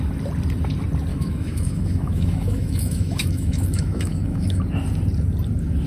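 An engine running steadily at an even pace, giving a low hum, with a few faint clicks in the middle.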